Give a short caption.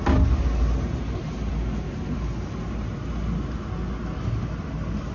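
A steady low rumble of cabin background noise.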